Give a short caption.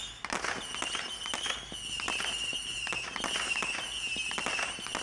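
Brothers Pyrotechnics Night Bugs combination roman candle firing.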